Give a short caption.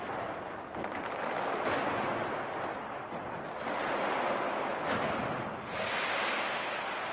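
Large aerial fireworks display: a loud, continuous barrage of bangs and crackling.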